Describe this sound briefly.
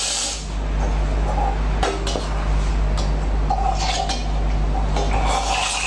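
Steam hissing from an Ascaso Steel espresso machine's steam wand.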